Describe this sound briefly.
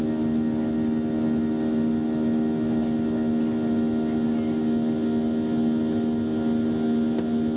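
Jet airliner engines droning steadily, heard inside the passenger cabin during the climb after takeoff: an even hum made of several held tones over a rushing noise.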